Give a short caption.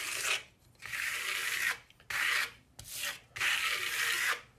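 Stainless steel trowel scraping plaster across a styrene sample board in a run of about seven strokes.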